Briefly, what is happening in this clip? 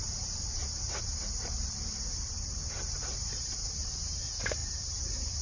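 A steady, high-pitched insect chorus, with faint scattered clicks of a knife cutting through raw jackfruit.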